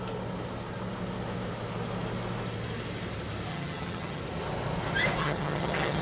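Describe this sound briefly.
Drewry diesel shunter running steadily as it comes slowly closer and passes.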